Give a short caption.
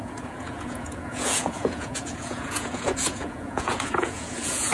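Hands handling a thick, painted concertina-fold art journal: paper rustling and sliding, with soft taps and crinkles as the folded pages are opened out and pressed flat.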